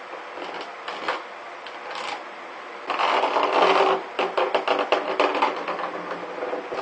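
Hands handling plastic parts on a plastic cooler lid: a PVC elbow and a small fan are rubbed and scraped across the lid and lifted off it. About three seconds in there is a loud scrape, then a rapid run of clicks and rattles.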